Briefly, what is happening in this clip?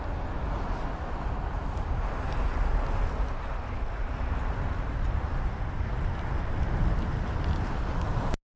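Wind buffeting a GoPro's microphone, mixed with the rolling noise of an electric mountain bike being ridden: a steady, heavy low rumble.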